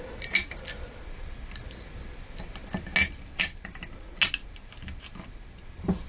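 Small screws and a screwdriver clinking and tapping against the steel carrier plate of a guillotine as it is fitted, about a dozen sharp, irregular metallic clinks, some ringing briefly.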